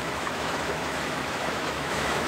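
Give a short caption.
Great Lakes freighter passing close.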